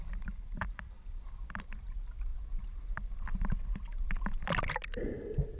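Seawater lapping and splashing against an action camera held at the surface, with scattered small splashes. About five seconds in, a loud splash as the camera goes underwater, and the sound turns muffled with a faint steady hum.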